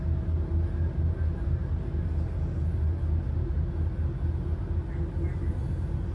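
Alicante tram running along the line, heard from inside the carriage: a steady low rumble with a faint even hum over it.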